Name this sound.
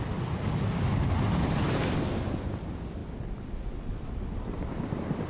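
noise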